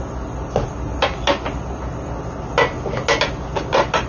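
Sharp plastic and metal clicks and knocks, about eight, from handling a Springfield Armory XD-S Mod.2 9mm pistol and its magazines over the hard plastic case, the loudest near the end. A steady high cricket chirp goes on underneath.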